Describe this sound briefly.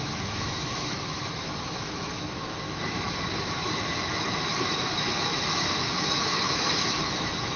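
Large sawmill band saw running with its blade cutting through a mango wood log: a steady, high-pitched hiss of the blade in the wood over the hum of the machine.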